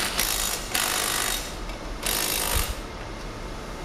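Cordless electric ratchet running in three short bursts, driving down the nuts that hold the lower ball joint to the control arm.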